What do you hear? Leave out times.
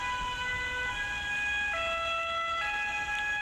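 Ambulance two-tone siren, alternating high and low notes, approaching and passing through city traffic.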